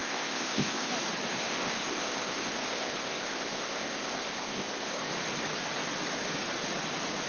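Fast stream water rushing and splashing over rocks in small cascades, a steady, even rush.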